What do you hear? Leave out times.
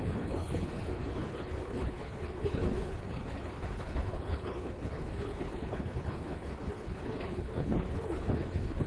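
Long freight train of covered hopper cars rolling past: a steady rumble of steel wheels on rail, with occasional sharp clicks from the wheels.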